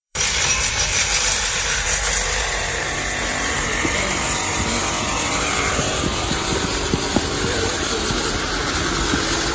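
Steady low rumble and hiss of wind on the phone microphone during an outdoor walk, starting after about a second of silence.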